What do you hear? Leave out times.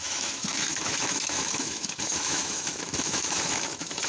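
Brown paper bag of freshly microwave-popped popcorn crinkling as the popcorn is shaken out and patters into a plastic bowl.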